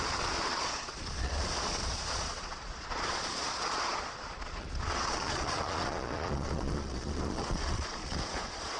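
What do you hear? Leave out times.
Skis swishing and scraping across packed snow through a run of turns.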